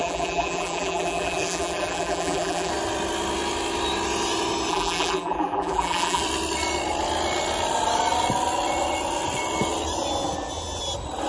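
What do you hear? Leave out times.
Radio-controlled 1/14 hydraulic wheel loader working, its electric motors and hydraulic pump whining and rising and falling in pitch under load as it pushes snow, with a reversing beeper sounding in stretches.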